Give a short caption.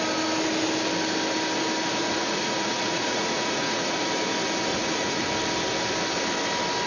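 Large shop vac running at a steady speed with a loud rush of air and a steady whine.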